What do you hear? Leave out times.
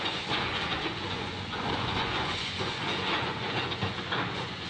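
Caterpillar 320B hydraulic excavator demolishing a concrete building. Its diesel engine runs steadily under load while broken concrete and steel debris clatter, scrape and crash continuously.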